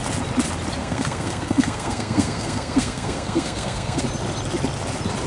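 Hoofbeats of a ridden horse moving briskly over grass turf, in a steady, even rhythm.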